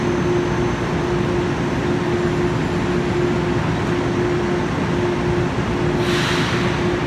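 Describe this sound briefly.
Budd M3A electric multiple-unit train standing at the platform.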